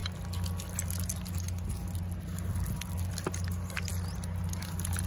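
Two small dogs' paws scrabbling over loose stones as a blue merle chihuahua and a miniature pinscher wrestle, giving many light clicks and clatters. A steady low rumble lies under them, with one sharper knock a little past the middle.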